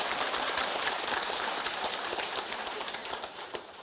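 A large audience applauding, fairly faint, dying away near the end.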